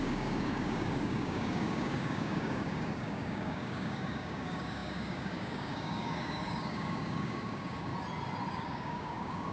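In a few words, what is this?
ambient drone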